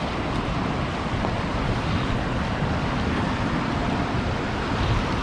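Steady rushing of river water, with a single faint click about a second in.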